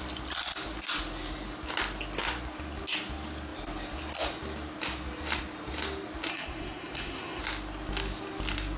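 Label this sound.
chewing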